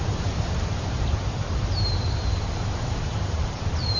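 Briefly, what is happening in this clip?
Forest ambience.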